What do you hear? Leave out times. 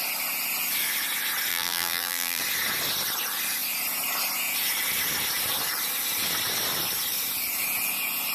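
Plasma torch of a DIY CNC plasma table cutting 5 mm mild steel: the air plasma arc gives a loud, steady hiss and crackle.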